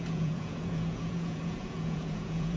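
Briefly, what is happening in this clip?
Electric coffee roaster running with a steady motor-and-fan hum, and a couple of faint sharp pops as the beans begin first crack.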